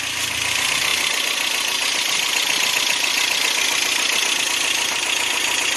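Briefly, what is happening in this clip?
Toyota 22R carbureted inline-four engine running with its freshly replaced fan clutch and cooling fan turning, a steady whirring idle.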